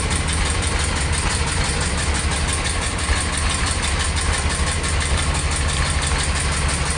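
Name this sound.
boat engine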